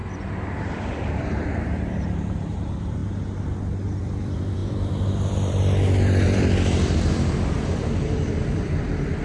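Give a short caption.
Motor vehicles passing on a road.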